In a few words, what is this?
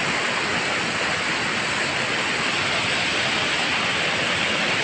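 waterfall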